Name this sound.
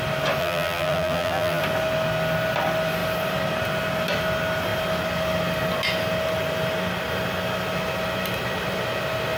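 welding machine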